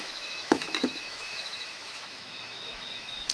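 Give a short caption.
Insects chirping in a fast pulsing rhythm.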